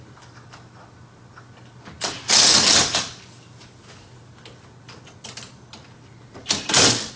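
Cordless screwdriver tightening the door frame's screws in two short runs, about four seconds apart.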